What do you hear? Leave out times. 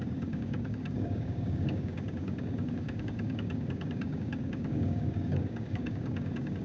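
Hitachi SF-160KJS top-loading washing machine's motor and belt drive running under the tub, a loud steady low rumble with a rapid light ticking over it.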